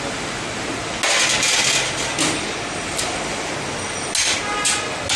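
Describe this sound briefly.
A heavy butcher's cleaver chopping beef against a wooden log chopping block.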